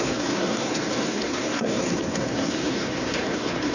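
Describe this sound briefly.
Ground beef and garlic sizzling in a frying pan, a steady hiss.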